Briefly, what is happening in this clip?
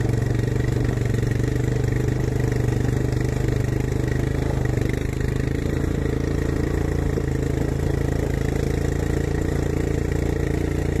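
ATV quad bike engine running steadily while riding over desert sand.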